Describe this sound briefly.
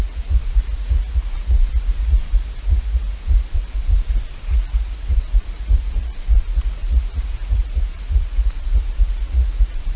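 Wind buffeting the microphone of a body-mounted action camera.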